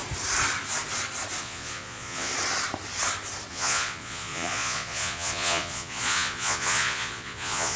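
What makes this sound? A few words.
whiteboard eraser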